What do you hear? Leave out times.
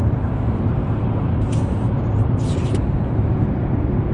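Steady low rumble of a motor vehicle running.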